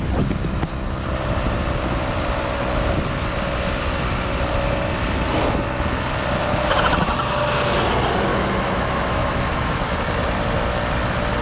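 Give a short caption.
Motorcycle engine running steadily at cruising speed, with wind noise over the microphone.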